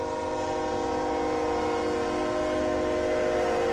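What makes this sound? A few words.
train horn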